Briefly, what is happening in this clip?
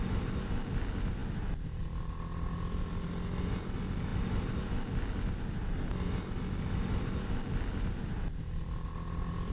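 A motorcycle engine running at a steady cruise under heavy wind rush on the microphone, heard from the rider's seat.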